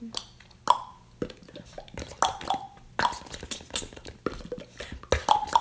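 A quick, irregular series of clicks and plops, several a second, with a few louder drop-like plops standing out.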